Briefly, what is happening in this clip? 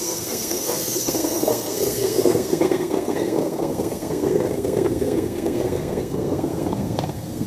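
BR Standard Class 4MT 4-6-0 steam locomotive No. 75078 running light past close by, hissing steam.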